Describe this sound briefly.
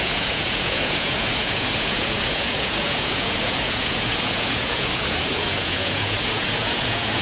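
Dozens of ground-level fountain jets splashing onto stone paving: a steady hiss of falling water.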